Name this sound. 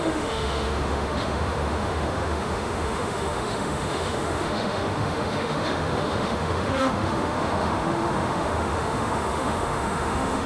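insects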